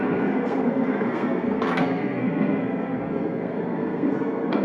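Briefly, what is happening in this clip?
A steady drone with a low hum, broken by irregular knocks and bangs, heard as the soundtrack of a performance video playing on an old television.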